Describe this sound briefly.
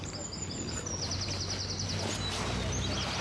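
Songbirds singing outdoors: high chirps and a fast, rapidly repeated trill early on, over a steady low hum of background noise.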